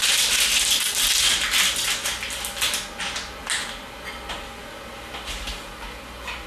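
Plastic crinkling and rustling as parts are handled, for about three seconds. A few scattered light clicks and taps follow.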